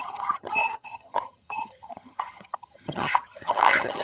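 A child's short non-speech vocal noises and breaths right up against a laptop microphone, coming through a video call, with a louder breathy burst about three seconds in.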